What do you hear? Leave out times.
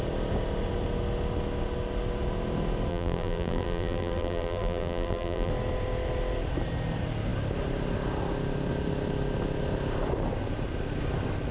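Kawasaki Ninja 250's parallel-twin engine running through a BEET NASSERT Evolution Type II titanium slip-on muffler, the bike under way. The exhaust note holds steady with a slowly easing pitch.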